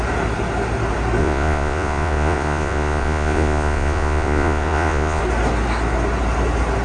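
Keihan 3000 series electric train running, a steady rumble of wheels on rail heard from the driver's cab.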